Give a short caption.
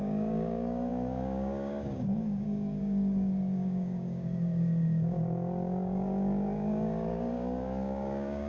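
Yamaha YZF-R3 parallel-twin engine under hard track riding: the pitch climbs and drops many times over as the rider accelerates, changes gear and rolls off for corners.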